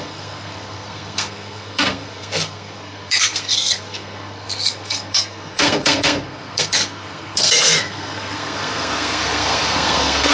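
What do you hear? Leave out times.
Metal utensils clinking, knocking and scraping on the stainless-steel counter and trays of a rotisserie chicken grill.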